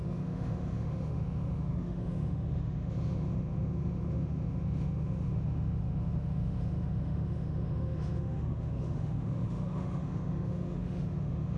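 Steady low machine hum, unchanging throughout, with a faint constant tone above it.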